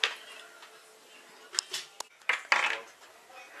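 A few light, scattered clicks and knocks of small hard-plastic toy shapes being handled and set down on a tabletop.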